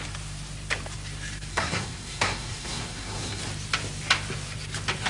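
Cooking in a pan: a utensil clicks and scrapes against it about a dozen times, irregularly, over a steady frying sizzle, with a low steady hum underneath.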